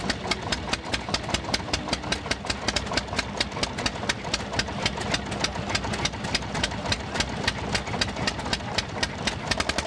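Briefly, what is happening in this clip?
Small single-cylinder stationary engine running, its exhaust firing in a steady, rapid, even beat.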